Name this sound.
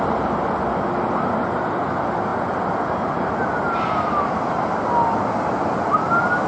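jet airliner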